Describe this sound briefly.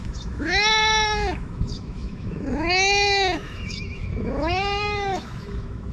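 Long-haired tabby domestic cat meowing repeatedly.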